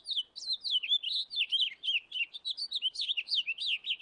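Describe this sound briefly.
A male house finch sings five long songs of quick, jumbled warbling notes, with short pauses between them.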